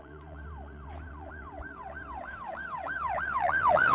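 A siren in a fast yelp, its pitch sweeping up and down about three times a second and growing louder toward the end.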